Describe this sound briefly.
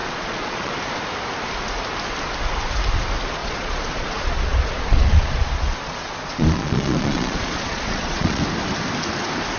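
Steady heavy rain falling.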